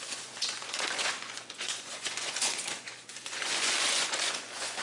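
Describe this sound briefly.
Brown kraft paper wrapping crinkling and rustling in irregular bursts as a parcel is unwrapped by hand.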